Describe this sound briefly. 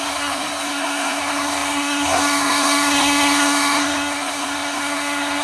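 Electric heat gun running, a steady motor hum under a rush of blown air as it shrinks heat-shrink sleeving onto antenna wire.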